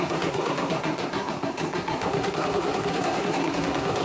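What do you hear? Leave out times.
CNY E900 computerised embroidery machine stitching out a design: a fast, steady rattle of needle strokes as the hoop moves, the machine running smoothly on a test stitch-out.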